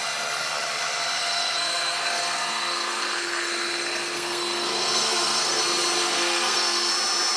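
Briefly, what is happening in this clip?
Large radio-controlled model helicopter's motor and rotor running with a steady whine and a swirling, phasing wash.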